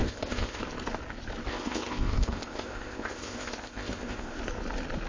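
Mountain bike riding downhill over a dirt trail with loose rocks: tyres crunching and the bike rattling, with many sharp clicks and knocks and some low thumps over bumps.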